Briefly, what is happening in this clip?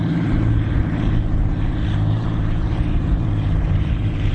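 A tractor diesel engine runs hard under ploughing load.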